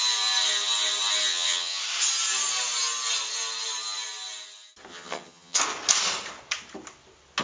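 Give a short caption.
Irregular scraping and knocking as caked grass clippings are cleared from a lawn mower's steel underdeck.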